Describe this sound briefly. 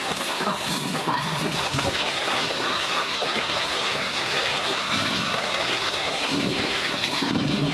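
Steady rushing noise like running water, with occasional sounds from dogs and puppies.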